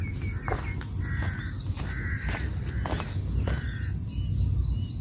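Outdoor rural ambience: insects droning steadily at a high pitch, with birds giving several short harsh calls and a few higher chirps toward the end.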